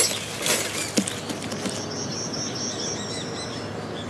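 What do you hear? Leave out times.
Koala scrambling out of a wire cage trap onto a tree trunk.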